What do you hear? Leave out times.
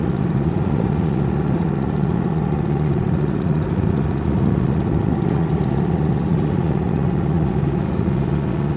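A boat's engine running steadily under way, an even, unbroken low drone.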